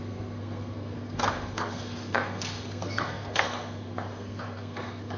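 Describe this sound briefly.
Table tennis ball being served over and over in a fast, long topspin service.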